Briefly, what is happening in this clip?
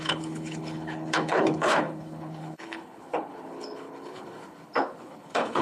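Scattered knocks and clicks.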